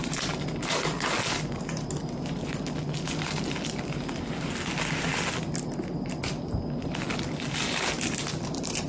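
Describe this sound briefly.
Plastic film wrapper of a convenience-store onigiri crinkling and tearing as it is pulled open by its tear tab and peeled off the rice ball.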